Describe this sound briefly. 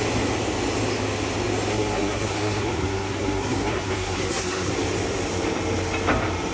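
Heavy diesel earthmoving machinery working: a large crawler excavator's engine and hydraulics running with a steady low drone, with a few sharp knocks.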